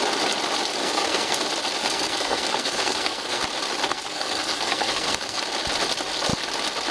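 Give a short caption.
Heavy rain pouring steadily onto leaves and paving, with water streaming and dripping off the branches.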